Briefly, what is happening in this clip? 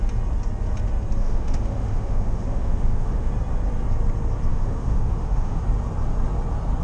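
Steady road and engine noise of a vehicle driving along, heard from inside the cabin, mostly low-pitched and unbroken.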